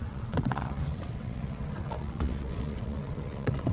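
A few light, scattered knocks and handling sounds over a low steady rumble, as of someone moving about and handling things.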